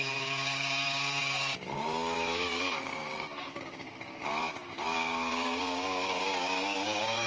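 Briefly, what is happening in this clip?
Small engine of an areca-palm climbing machine running at steady high revs.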